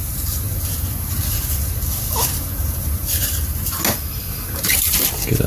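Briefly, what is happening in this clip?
Small metal brake master cylinder parts handled and set down on a cardboard-covered workbench: a few light clicks and knocks.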